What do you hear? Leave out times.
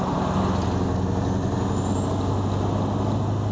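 Scania R500's V8 diesel engine running as the truck drives, heard from inside the cab: a steady engine note that drops out and comes back at a different pitch several times, with a faint high whistle rising and falling over it.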